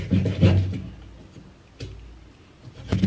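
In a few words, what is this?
cleaver chopping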